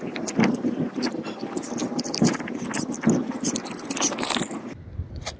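Handling noise from an angle grinder's plastic motor housing and field coil being fitted together: scattered clicks and knocks of plastic and metal parts, with rustling scrapes. The background noise cuts off abruptly about four and a half seconds in.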